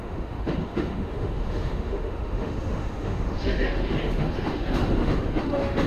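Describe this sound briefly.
E231-series electric commuter train running into a station, heard from inside the driver's cab: a steady rumble of wheels and running gear with scattered clicks over the rail joints.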